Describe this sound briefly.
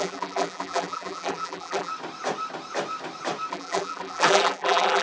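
Epson inkjet printer printing a sheet.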